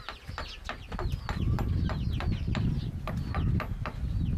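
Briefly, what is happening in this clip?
Chickens calling.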